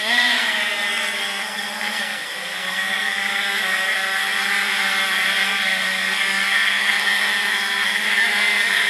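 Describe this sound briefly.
Autel X-Star Premium quadcopter's propellers and motors buzzing in flight overhead, a steady whine whose pitch swoops up and down several times as the drone changes speed and manoeuvres.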